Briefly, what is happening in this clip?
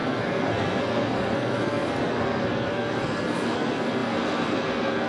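Hydraulic CNC press brake running: a steady mechanical drone with a high whine from its pump and motor, amid workshop noise.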